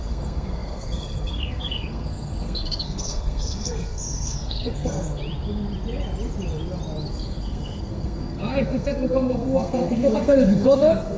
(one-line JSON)
{"title": "La Couarde-sur-Mer, France - Abandoned camping", "date": "2018-05-20 18:00:00", "description": "Into an abandoned camping, which was very-very severely flooded in 2010, the excited European Goldfinch is singing on the top of a tree, near the old closed entrance of the camping.", "latitude": "46.21", "longitude": "-1.47", "altitude": "3", "timezone": "Europe/Paris"}